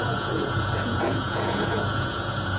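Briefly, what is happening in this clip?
Knife trimming fat off raw lamb chops on a wooden chopping board.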